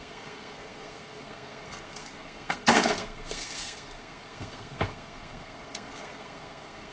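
Stainless steel kitchenware clattering: one loud metallic clatter about three seconds in, a short rattle right after, then a couple of light knocks, over a steady background hiss.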